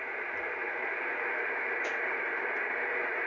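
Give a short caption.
Static hiss from an Icom IC-725 HF transceiver's speaker in single-sideband mode as the main tuning dial is turned across the bands, with short louder bursts of signal as the dial passes stations.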